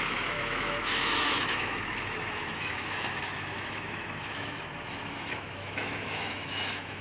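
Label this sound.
truck engine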